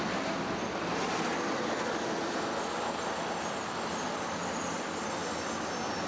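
Steady rumble and hiss of a diesel locomotive rolling slowly through a station, mixed with background traffic noise.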